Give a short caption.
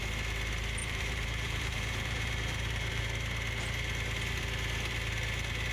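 Tractor engine running steadily, a constant low drone with a thin, steady high whine over it and no change in speed.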